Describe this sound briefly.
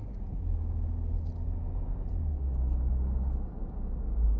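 Jeep Wrangler heard from inside the cabin while driving under throttle, a steady low engine and road rumble that steps up and down in level.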